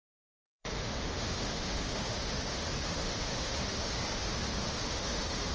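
Waterfall rushing close by: a steady, unbroken wash of falling water that cuts in suddenly about a second in, after silence.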